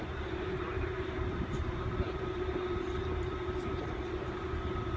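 Passenger ferry underway, its engines giving a steady low rumble and droning hum, with wind buffeting the microphone on the open deck.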